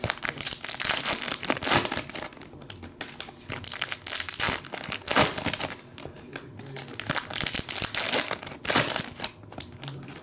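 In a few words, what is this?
foil wrapper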